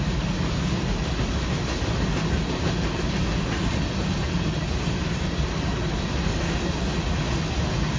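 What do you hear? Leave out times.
Norfolk Southern freight train passing at speed behind three diesel-electric locomotives.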